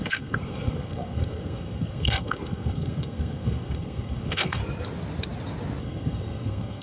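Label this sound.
campfire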